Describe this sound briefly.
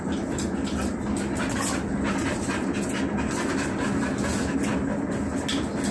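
A Rottweiler panting steadily, with scattered light clicks.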